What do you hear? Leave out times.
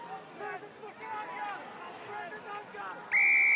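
Rugby referee's whistle.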